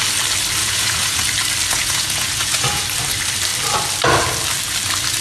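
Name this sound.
frying fish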